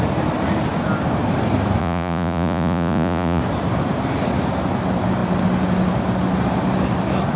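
Outdoor night ambience: insects calling in short high-pitched pulses every couple of seconds over a steady background noise, with a low steady hum joining about halfway through.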